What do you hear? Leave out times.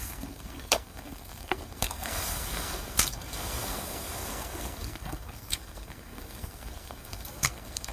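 Metal tongs and a ladle clicking and scraping against a large cauldron-lid pan of seafood stew, in scattered sharp clicks.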